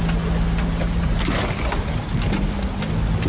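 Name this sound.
floodwater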